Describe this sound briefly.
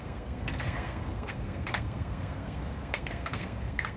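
Two metal ladles scraping and clanking irregularly against a large wok as kuey teow noodles and bean sprouts are stir-fried, with the food sizzling underneath.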